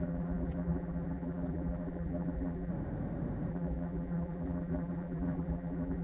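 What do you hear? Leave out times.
Steady cabin noise inside a jet airliner in flight: an even, low-pitched rush of airflow and engine drone with a faint steady hum.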